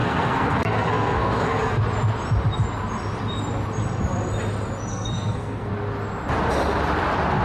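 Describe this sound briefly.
Street traffic: a motor vehicle's engine running close by, a steady low hum over road noise.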